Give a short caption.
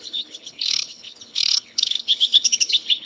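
Aquatic warbler singing.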